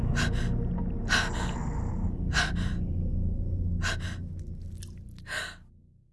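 Heavy breathing: five short, hard breaths about one to one and a half seconds apart, over a low drone that fades away near the end.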